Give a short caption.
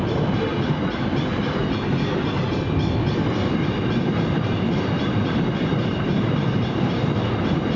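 Container wagons of a freight train rolling past close by: a steady, loud rumble of steel wheels on rail, with a repeating clatter of wheels over rail joints.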